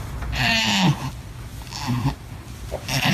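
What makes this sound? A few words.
goat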